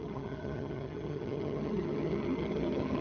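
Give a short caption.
ScotRail Class 385 electric multiple unit accelerating away from the platform.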